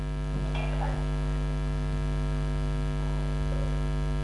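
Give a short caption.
Steady electrical mains hum with a stack of overtones, unchanging throughout.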